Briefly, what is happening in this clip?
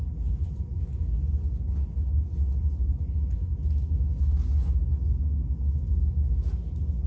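Steady low rumble of room background noise, with a few faint scattered ticks.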